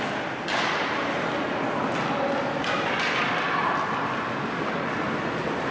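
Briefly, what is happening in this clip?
Ice hockey game sound in an arena: a steady hubbub of spectators and players.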